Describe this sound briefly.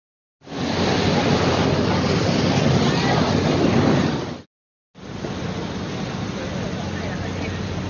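Outdoor night ambience: indistinct voices in the background over steady street noise and a low hum, in short clips, each cut off abruptly by a brief gap of silence.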